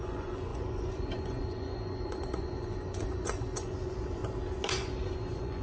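Small clicks and taps of hands handling thin hookup wires and a plastic relay module, with one sharper, louder click about four and a half seconds in. A faint steady hum runs underneath.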